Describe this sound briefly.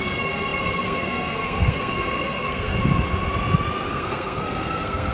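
Adelaide Metro 4000-series Bombardier electric train pulling away, its traction motors giving a steady whine that rises slowly in pitch as it accelerates.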